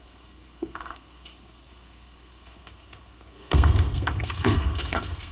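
Table tennis rally: sharp clicks of the ball striking rackets and the table, about two a second, starting suddenly about two-thirds of the way in over a low background din, after a quiet stretch with a faint tap or two.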